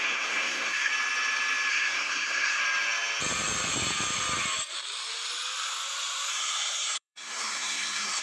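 Hand-held angle grinder with a cutting disc running and cutting a large tile, a loud steady high whine. A rougher low rumble joins for a second or so midway, the pitch shifts as the load changes, and the sound cuts off suddenly near the end.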